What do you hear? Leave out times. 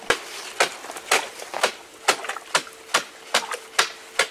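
Ice being chopped by hand at a beaver trap site.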